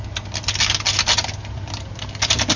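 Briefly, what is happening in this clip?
Instant noodles simmering in boiling water in a stainless saucepan, a steady low bubbling over a constant low hum, with chopsticks stirring.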